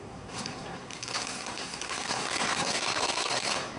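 A paper pattern sheet peeled away from adhesive masking film on a glass pane, making a dense run of small crackles that grows louder and stops just before the end.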